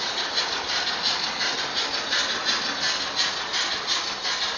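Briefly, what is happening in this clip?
Model steam locomotive running with its coaches.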